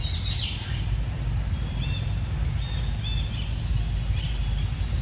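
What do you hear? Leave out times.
Birds calling.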